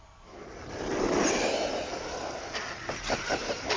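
ARRMA Kraton 1/5-scale RC truck, fitted with a Hobbywing 5687 brushless motor on the stock ESC, driving on asphalt. A rush of motor, drivetrain and tyre noise builds about a second in, with a few sharp clicks near the end.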